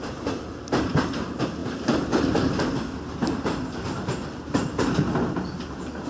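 Rheostat-controlled Seoul Line 1 electric commuter train running, heard from inside the car: a steady rumble with irregular sharp clacks as the wheels pass over the track.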